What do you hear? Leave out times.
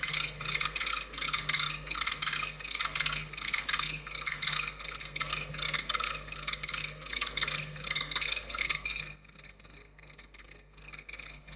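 CO2 laser engraving a glass bottle on a rotary attachment.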